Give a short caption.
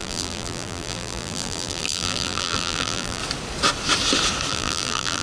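Irregular crunches, scrapes and clicks of ice and packed snow as icicles are broken up and gathered into a pot, to be melted for drinking water.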